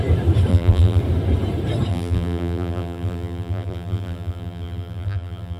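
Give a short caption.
Coal-train hopper wagons rolling past on the adjacent track: a low rumble with irregular knocking of wheels on the rails.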